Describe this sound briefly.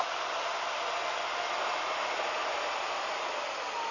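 Steady road and wind noise inside a moving car's cabin. A few faint tones slide slowly lower in pitch as the whole sound drifts gradually deeper over the stretch.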